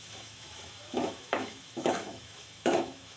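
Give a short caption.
Steel ladle scraping and knocking against an aluminium kadhai while chilli powder, turmeric and jowar flour are stirred and fried in hot oil, over a faint sizzle.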